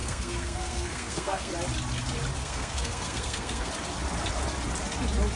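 Steady splashing hiss of water running into a small stone-edged garden pond, with faint voices in the background.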